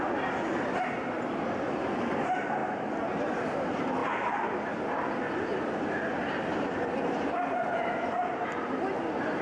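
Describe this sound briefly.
Dogs yipping and barking repeatedly over a constant murmur of many voices in a crowded hall.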